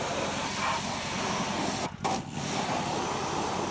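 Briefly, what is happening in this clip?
High-pressure waterjet cleaner spraying galvanised steel angles.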